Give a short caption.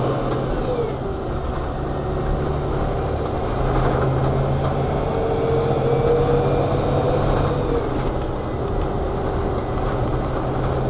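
Engine and road noise of an overhead-line tower truck driving on an emergency run.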